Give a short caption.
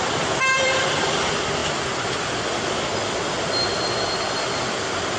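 Steady city street traffic noise.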